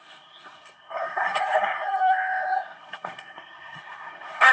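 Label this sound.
rooster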